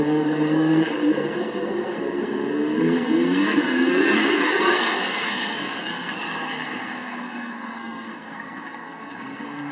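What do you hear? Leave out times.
Arctic Cat Wildcat 700 snowmobile's two-stroke engine revving up and down as it is ridden away.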